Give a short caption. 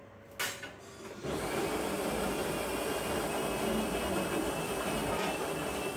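Countertop espresso machine switched on and running: a click.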